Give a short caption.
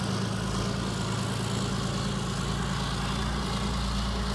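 Leopard 2 tank's V12 diesel engine running heavily as the tank drives up a ramp out of the water.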